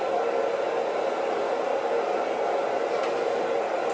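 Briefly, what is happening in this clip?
Steady hiss of radio static from a monitoring loudspeaker, an open channel carrying no voice.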